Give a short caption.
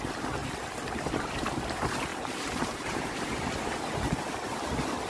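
Wind buffeting the microphone in uneven gusts, over the wash of shallow surf.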